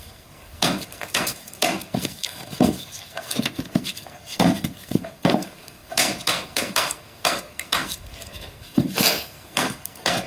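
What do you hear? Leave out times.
Homemade adze, forged from a horseshoe rasp, chopping into a wet, rotten block of wood to hollow it out.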